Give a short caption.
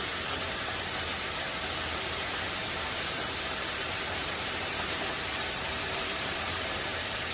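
Takamaz X-15 CNC lathe running: a steady machine hum with hiss.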